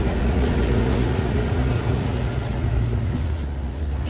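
Off-road Jeep's engine running with a steady low rumble, heard from inside the open-topped vehicle.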